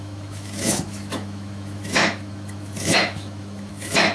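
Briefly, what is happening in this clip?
Kitchen knife chopping onion and red chili pepper on a wooden cutting board.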